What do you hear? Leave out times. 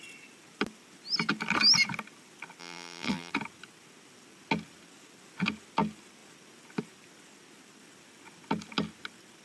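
Irregular taps and knocks, some single and some in quick clusters, from birds pecking and hopping through seed on a wooden feeder platform right beside the camera.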